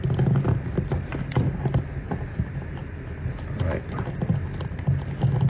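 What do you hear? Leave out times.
Irregular small clicks and handling noise from a plastic action figure's joints as its legs and arms are bent into a pose by hand.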